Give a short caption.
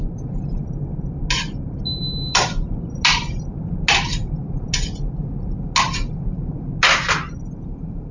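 Metal tongs clacking against a metal sheet pan as halved squash are flipped.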